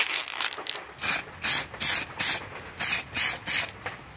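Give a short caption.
Aerosol spray paint can spraying steel reinforcement plates.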